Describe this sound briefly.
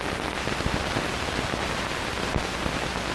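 Steady hiss with faint crackle from an old 16mm film soundtrack.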